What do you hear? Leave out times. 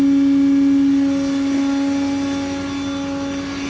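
Ford 6.7 Power Stroke diesel running with its PTO-driven hydraulic pump engaged: a steady hum with a strong whining tone.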